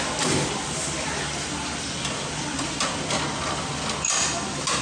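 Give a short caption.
Restaurant ambience: dishes and utensils clinking and knocking at irregular moments, with background voices and a steady low hum.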